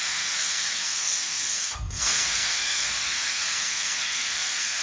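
Pressure cooker whistling: steam hissing hard out of the weight valve as the cooker vents at full pressure. The hiss is steady, with a short dip about two seconds in.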